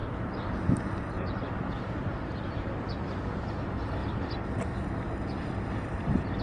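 Diesel locomotives of a slowly arriving freight train: the engine of the lead CFR Class 60 (060-DA) diesel-electric, with a DHC 80 diesel-hydraulic behind it, running with a steady low rumble. Two short thumps come about a second in and near the end.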